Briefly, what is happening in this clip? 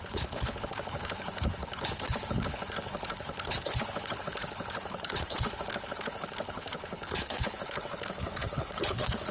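1910 Brownwall 1 hp air-cooled hit-and-miss engine running.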